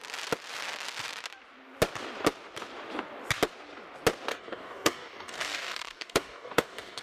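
Aerial fireworks bursting: about a dozen sharp bangs at irregular spacing, with a crackling hiss of burning stars between them.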